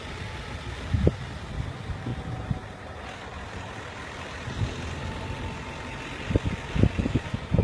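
Car driving along a rural road, heard from inside the cabin: steady road and engine noise with wind on the microphone, and several low thumps, a few about a second in and more near the end.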